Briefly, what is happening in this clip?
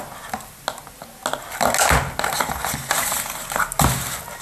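Handling noise of a plastic hair straightener brush and its power cord being moved about in a cardboard box.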